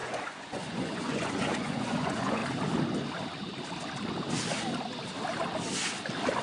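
Steady rushing noise of wind on the microphone, with hands scraping and scooping through loose dry sand; two short hissing scrapes come about four and a half and five and a half seconds in.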